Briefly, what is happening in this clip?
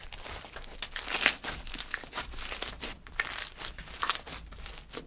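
Hands squishing and stretching crunchy slime packed with foam beads.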